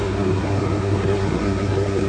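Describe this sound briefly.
Steady drone of machinery on a cement carrier's deck during cargo loading.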